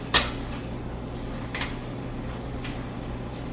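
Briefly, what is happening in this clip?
A few short sharp knocks and clinks of a beer can and wire chicken stand against a metal sheet pan and rack as a whole chicken is handled and set onto the can.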